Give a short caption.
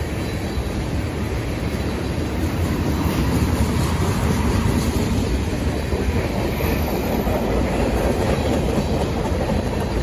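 Freight cars rolling past close by: a steady rumble of steel wheels with clickety-clack over the rail joints.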